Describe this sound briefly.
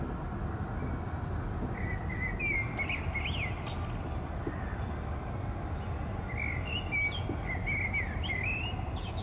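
Songbird chirping in three short bouts of quick high notes, over a steady low background rumble.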